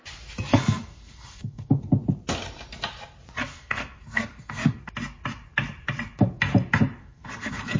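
A red crayon scribbled back and forth across the rough-sawn face of a walnut board: rapid, uneven scratchy strokes, about three a second, each with a low knock.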